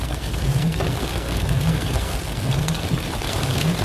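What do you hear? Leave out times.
Heavy storm rain beating on a car's windscreen and roof, heard from inside the moving car as a steady, dense hiss over a low rumble from the car.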